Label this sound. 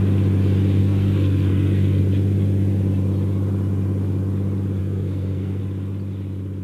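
tractor engine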